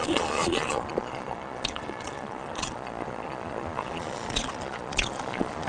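Close-miked chewing of boiled potato, with wet mouth sounds and a few small clicks, over a steady background hiss.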